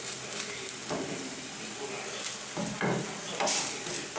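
Wooden spatula scraping and knocking against a nonstick frying pan as a pancake fries, over a faint sizzle. A few separate strokes, the loudest about three seconds in.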